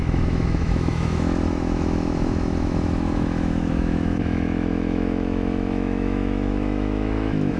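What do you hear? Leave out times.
Honda CRF250L's single-cylinder four-stroke engine accelerating through the gears.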